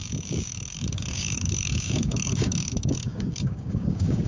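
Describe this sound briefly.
Spinning or conventional fishing reel being cranked under the load of a hooked fish, with wind buffeting the microphone.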